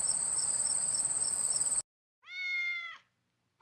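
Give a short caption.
A domestic cat meowing several times, each meow a separate arched call rising and falling in pitch.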